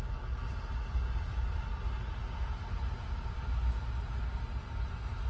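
A ferry's engines droning steadily, a low rumble heard from inside the enclosed passenger cabin.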